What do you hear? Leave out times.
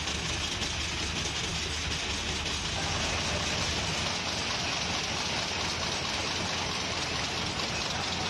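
Wire-fed screw-making machines running: a dense, continuous mechanical clatter of rapid strokes whose character changes abruptly several times.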